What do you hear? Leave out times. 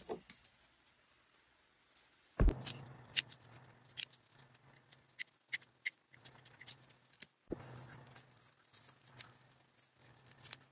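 Rotary leather hole punch pliers clicking and snapping as they are worked on a leather strap, with scattered small metal clicks. A few dull thumps come between them.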